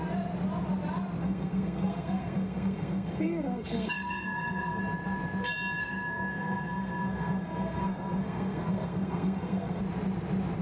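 A station bell struck twice, about a second and a half apart, its bright ringing tone fading over several seconds: the signal for the train to depart. Under it runs the steady low drone of the waiting train's diesel engine.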